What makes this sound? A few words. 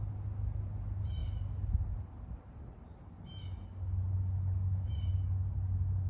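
animal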